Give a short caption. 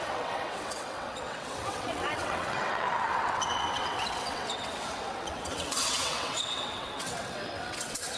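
Épée fencers' feet stamping and lunging on a piste over a wooden floor, with repeated thuds and knocks and occasional short high blade rings, over background voices echoing in a large hall.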